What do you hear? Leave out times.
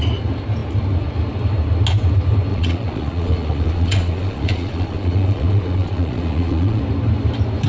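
Water boiling steadily in an electric cooker pot as a low, even rumble, with scattered sharp clinks of a metal wire skimmer against the pot and a ceramic plate while the boiled prawn fish-cake rolls are scooped out.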